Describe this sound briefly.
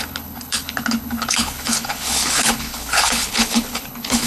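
Packaging crinkling and tearing as a sealed trading-card hobby box is opened by hand, with many irregular sharp crackles and clicks.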